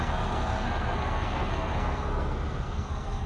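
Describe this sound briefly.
Crawler bulldozer's diesel engine running loud and steady under load as it pushes soil, its note shifting a little as it works.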